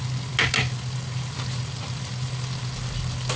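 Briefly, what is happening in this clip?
Chicken giblets sizzling in a nonstick frying pan.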